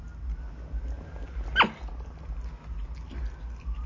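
Black-capped capuchin monkey fussing: one short, high call that drops sharply in pitch, a little under two seconds in.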